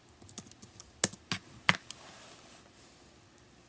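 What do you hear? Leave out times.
Computer keyboard being typed on while a login password is entered: a few light key taps.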